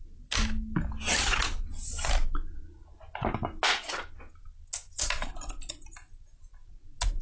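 Clicks and knocks of a Dell Latitude E6440 laptop's plastic and metal chassis being handled: the closed laptop is turned over on the desk, and hands then work inside its open base. A few of the knocks are sharper than the rest, near the start, in the middle and near the end.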